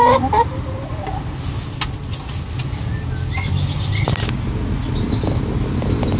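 Broody hen on her nest giving a short pitched call at the start, followed by faint high chirps and a couple of sharp clicks over a low steady hum.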